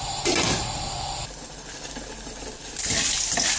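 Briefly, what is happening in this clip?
Kitchen cooking sounds: one sharp clink at the steel idli steamer.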